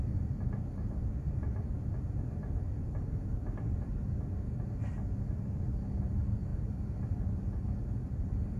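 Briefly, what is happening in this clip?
Steady low rumble of a container ship underway at sea, with a constant hum running through it.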